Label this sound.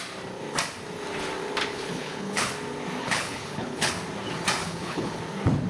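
hammer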